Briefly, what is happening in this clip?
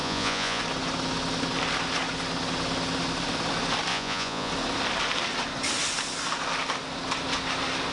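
A concrete mixer truck's engine runs steadily while come-along rakes scrape and push wet concrete during the pour.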